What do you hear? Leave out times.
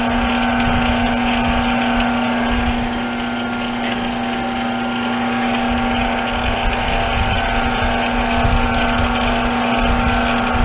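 Small 8 x 12 metal lathe running steadily with a constant motor hum.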